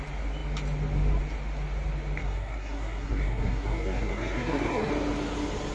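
Steady low rumble and hum of an MTR Kwun Tong Line Q-Train metro train standing at the platform, with a few faint clicks. The sound cuts off suddenly near the end.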